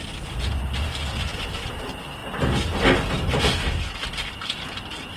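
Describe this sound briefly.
Clunks, knocks and scraping of hands working on a boat's fuel line and fittings.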